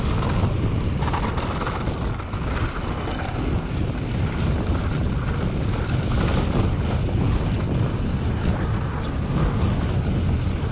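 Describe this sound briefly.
Wind rushing over the microphone of a moving mountain bike, mixed with the rolling of its knobby Maxxis tyres on a dirt trail and frequent short knocks and rattles as the bike goes over bumps.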